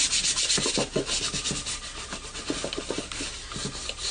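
Palm rubbing a freshly glued cardstock panel flat onto the side of a paper gift box: quick back-and-forth strokes of skin on paper during the first second, then scattered light taps and handling of the box.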